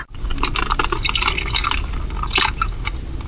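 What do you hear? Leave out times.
Plastic bag crinkling, with light clicks and clinks of containers at a rice cooker pot, as vegetables are tipped in, over a low steady hum.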